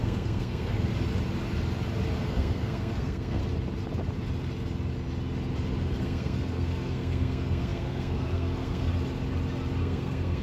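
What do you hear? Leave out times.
Intercity coach's engine running steadily at speed, with road and wind noise, heard from inside the cabin behind the driver.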